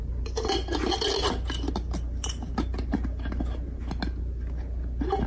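Light clicks, taps and scrapes of a plastic pump dip tube knocking against the inside of a glass mason jar as it is measured against the jar's depth, busiest between a half and one and a half seconds in, then a few scattered ticks.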